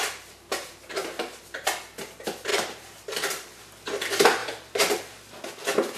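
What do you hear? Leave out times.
Small trowel stirring and scraping wet mortar mix inside an old milk jug.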